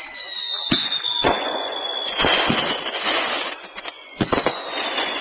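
Fireworks going off: a string of sharp bangs with bursts of crackling, over long whistles that slowly fall in pitch.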